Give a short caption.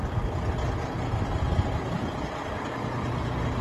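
Warmed-up 12.7-litre Detroit Series 60 inline-six diesel idling steadily.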